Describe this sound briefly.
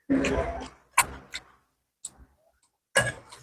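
Close-miked chewing and lip-smacking of fried gourami eaten by hand: irregular clusters of wet clicks, with short silent gaps between them.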